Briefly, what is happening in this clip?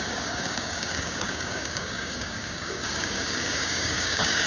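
Model trains running on track: a steady hiss of wheels rolling on the rails and small motors whirring.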